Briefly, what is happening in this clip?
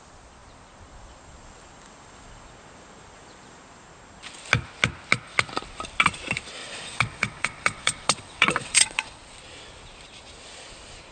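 A bushcraft knife being batoned down through a small stick of split firewood to make kindling.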